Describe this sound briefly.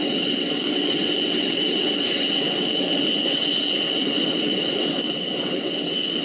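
Twin-engine fighter jet's engines running as it taxis, a steady rumble with a high whine.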